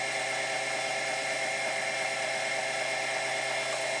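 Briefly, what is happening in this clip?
Metal lathe running steadily, a whine made of several steady tones, while a shaft from a printer is turned down with a cutting tool.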